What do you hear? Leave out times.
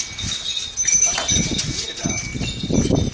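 Bull's hooves knocking on brick paving as it is led along at a walk, irregular steps, with a high light ringing over them.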